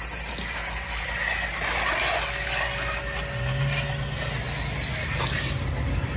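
Small electric mini-scale RC buggies running on a dirt track. A steady low hum comes in about halfway through.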